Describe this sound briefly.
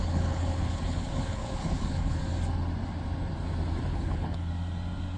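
Caterpillar 140M motor grader's diesel engine running steadily under load as the machine grades the road.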